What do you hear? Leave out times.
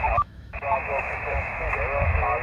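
Elecraft KX2 transceiver's speaker playing single-sideband reception on the 20-metre band: narrow, tinny static with a weak, hard-to-make-out voice in it, a distant station coming back to a CQ call.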